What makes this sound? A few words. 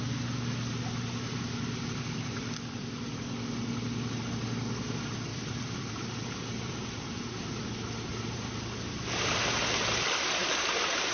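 stream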